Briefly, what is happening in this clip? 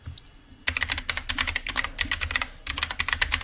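Typing on a computer keyboard.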